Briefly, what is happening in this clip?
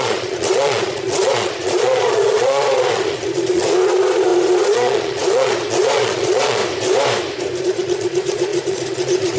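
The 1991 McLaren-Honda MP4/6's 3.5-litre Honda V12 running while stationary.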